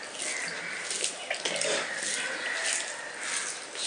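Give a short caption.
Wet, clicky eating sounds: fingers squishing and mixing rice with vegetable curry on a steel plate, and chewing, with many short wet clicks one after another.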